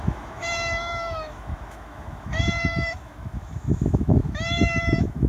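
A domestic orange-and-white tabby cat meows three times, each meow under a second and about two seconds apart, asking to be let in at the door. In the second half come soft thumps and rubbing noises, louder than the meows.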